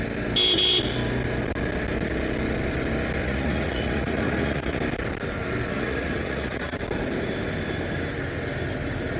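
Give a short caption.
A TVS Apache RR 310's single-cylinder engine runs steadily under road and wind noise while riding through town traffic. Vehicle horns honk over it.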